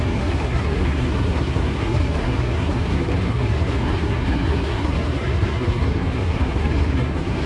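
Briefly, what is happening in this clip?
Motorised paddy thresher running steadily while bundles of rice stalks are fed into its drum.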